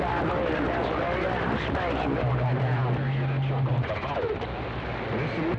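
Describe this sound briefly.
CB radio receiving on channel 28 with several distant stations talking over one another, the voices garbled and hard to make out, over a steady low hum.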